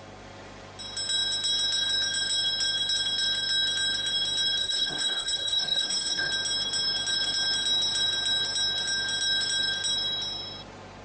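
Altar bells shaken rapidly and continuously, a steady high jingling ring that starts about half a second in and stops near the end. The ringing marks the elevation of the consecrated host at Mass.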